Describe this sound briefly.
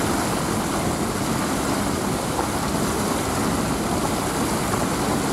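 Steady outdoor background noise, an even rushing like distant water or wind.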